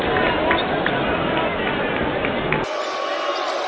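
Basketball game sound from an arena: steady crowd noise with short high sneaker squeaks and a ball bouncing on the hardwood court. The sound changes abruptly near the end as the footage cuts to another game's broadcast.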